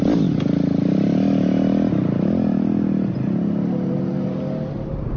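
Bajaj Dominar 400's single-cylinder engine running as the motorcycle rides, its pitch rising and falling a few times.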